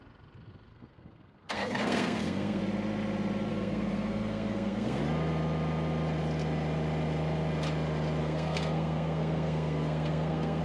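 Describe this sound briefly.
A few light clicks and knocks.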